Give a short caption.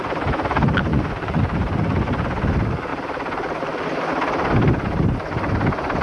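UH-60 Black Hawk helicopter hovering close overhead: continuous rotor and turbine noise, with rotor wash gusting on the microphone.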